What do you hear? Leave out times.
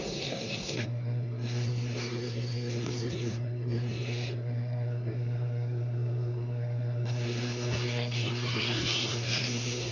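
Wood lathe running with a steady low hum while sandpaper is held by hand against the spinning wooden lid, a hissing rub that drops out briefly several times as the paper is lifted and pressed on again.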